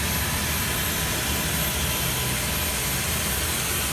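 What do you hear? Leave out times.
Stand-mounted diamond core drill running steadily, its large core bit boring horizontally into a reinforced concrete wall: a loud, even machine noise with no breaks.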